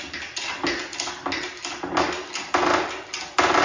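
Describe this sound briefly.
Hand-pumped hydraulic bottle jack bending a thick steamed ash chair crest around a form: a long run of rapid clicking and creaking, growing louder.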